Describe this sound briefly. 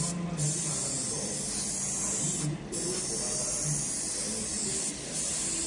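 Gravity-feed airbrush spraying paint.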